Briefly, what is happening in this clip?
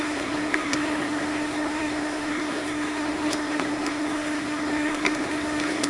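Scattered small clicks and taps of a screwdriver and tiny screws being handled while a hard drive's circuit board is unscrewed.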